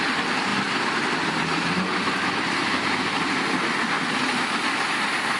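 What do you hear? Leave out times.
Single-deck diesel buses at a bus station, running as a steady engine and traffic noise.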